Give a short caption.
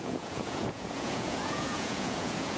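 Ocean surf breaking and washing into a sea cave over black sand and boulders, a steady rush of water.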